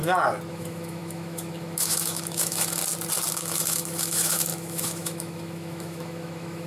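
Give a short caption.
A steady low hum.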